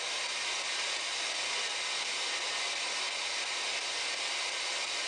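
Steady static hiss from a spirit box, a radio scanning device, cutting in abruptly and holding at an even level.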